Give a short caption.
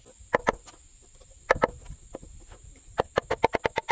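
A wood chisel being struck into timber to cut a notch: runs of sharp knocks, several blows in quick succession, broken by short pauses. A faint, steady high-pitched tone sits underneath.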